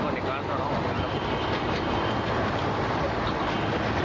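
Steady outdoor street noise: a dense hum of traffic with faint background voices.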